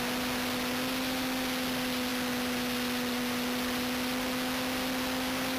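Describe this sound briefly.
Model aircraft's motor and propeller, heard from a camera on board, over a rush of wind.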